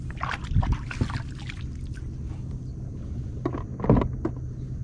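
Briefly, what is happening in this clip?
Water splashing at the side of a kayak as a caught redfish is released over the side. There are a few short splashes.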